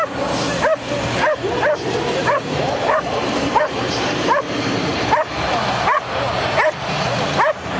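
Dog yipping over and over, short rising-and-falling cries about one every three-quarters of a second, over the general noise of a stadium crowd.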